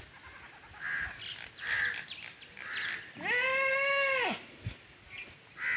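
A goat bleating twice: two long, drawn-out bleats of about a second each, rising and then falling in pitch, the second near the end. Shorter, fainter calls come in between.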